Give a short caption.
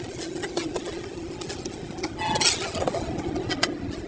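Small pointed trowel stirring and mashing wet cement mix in a cement-lined hollow: soft squelches and scattered scrapes and clicks of the blade against the hard surface.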